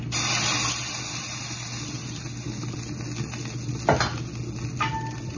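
Food hitting hot oil in a cooking pot: a sudden loud sizzle that starts just after the beginning and slowly dies down. A couple of short knocks of a utensil against the pot come later on.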